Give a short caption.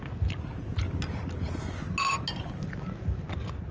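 Spoons clinking and scraping against ceramic bowls and plates during a meal.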